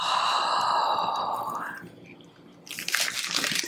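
A long, breathy gasp of surprise lasting about two seconds, then a short lull and wrapping paper crinkling in the hands near the end.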